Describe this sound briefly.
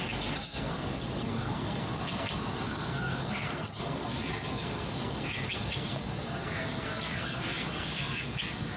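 Scattered short bird chirps and calls over a steady outdoor background hiss, with a few sharp chirps standing out above the rest.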